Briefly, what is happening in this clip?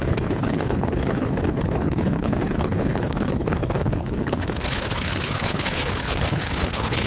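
Wind buffeting the microphone over the steady rumble of a vehicle driving along a sand beach.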